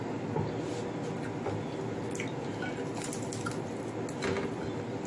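Wet chewing and mouth sounds of a person eating rice and fried fish by hand, with scattered small clicks and a louder smack about half a second in and again near the end. In the second half a run of crisp crackles as the fried fish is pulled apart with the fingers, over a steady background hum.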